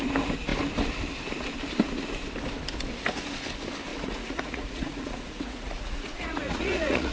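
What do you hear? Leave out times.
Rear freehub of an Industry Nine wheel buzzing as the mountain bike coasts along a leaf-covered dirt trail, its pitch gliding up and down with speed.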